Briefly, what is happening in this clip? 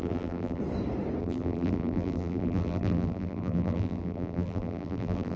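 Metro train car running through the tunnel, heard from inside: a steady, loud rumble of wheels on rail.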